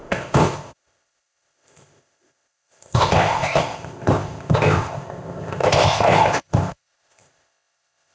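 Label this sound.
plastic balls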